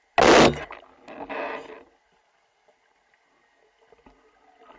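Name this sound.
speargun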